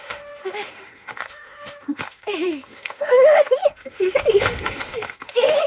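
Boys' voices laughing and shouting excitedly without clear words, loudest about three seconds in.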